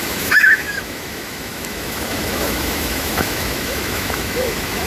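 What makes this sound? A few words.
goat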